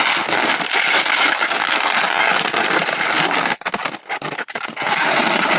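260 latex modelling balloon being twisted into a string of small bubbles by hand: continuous scratchy rubbing of rubber on rubber with small clicks, easing into a few brief pauses about three and a half seconds in.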